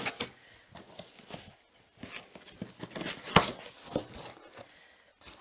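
Cardboard box flaps being folded open and handled: rustling and scraping of cardboard with a few sharp knocks, the loudest about three and a half seconds in.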